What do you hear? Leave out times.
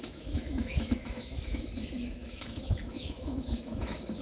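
Doves cooing in a repeated low rhythm.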